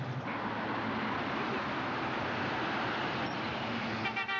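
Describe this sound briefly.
Muscle cars cruising past with loud exhausts.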